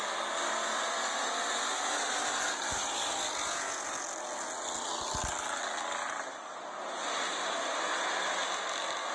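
A pack of Purestock stock cars racing around a short oval track, heard from the grandstand as a loud, continuous engine noise. It dips briefly about six and a half seconds in.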